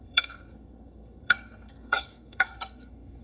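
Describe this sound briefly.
Hot oil crackling and spitting in a nonstick frying pan.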